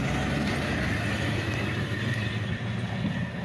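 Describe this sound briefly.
Ford F-150 pickup truck driving off on a dirt track, its engine running steadily and growing fainter as it moves away.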